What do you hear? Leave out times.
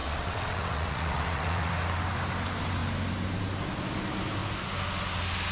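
Heavy rain hissing over city traffic.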